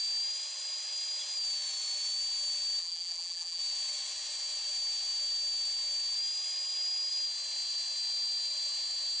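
CNC router spindle with a 1/8-inch single-flute end mill cutting plywood on an MPCNC Primo, played back at ten times speed: a steady high whine over a hiss, its pitch stepping up slightly twice and settling back.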